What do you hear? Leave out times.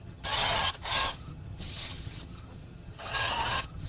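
Footsteps and shuffling through dry fallen leaves and brush.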